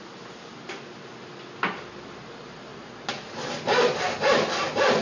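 Handsaw cutting through a plywood sheet by hand. Quiet at first, then about three seconds in it starts back-and-forth strokes at about two a second. The blade has just been sprayed with oil so it slides through the cut.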